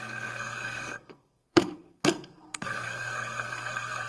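Commercial espresso grinder's motor running as it grinds coffee into a portafilter, stopping about a second in. Two sharp knocks follow as the portafilter is tapped to settle the grounds halfway through the dose, then the grinder starts again.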